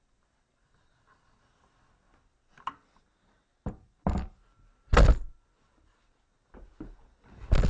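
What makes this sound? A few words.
thunks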